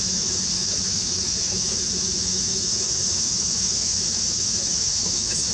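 Steady high-pitched drone of summer cicadas, with one brief knock just before the end.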